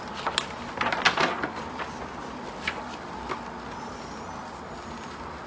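A large picture book's page being turned, with a cluster of crisp rustles and crackles of paper over about a second and a half. A couple of lighter ticks follow as the book settles.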